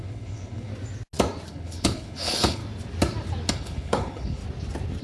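Fishmonger's knife chopping fish on a cutting block: a steady series of sharp chops, about two a second, starting about a second in, over a low background hum.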